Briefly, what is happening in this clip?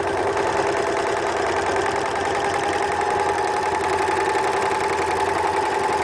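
W6 N454D overlocker stitching at speed, sewing a test seam of decorative overcast edging. It starts abruptly and runs as a steady, even mechanical hum with fast fine stitching chatter.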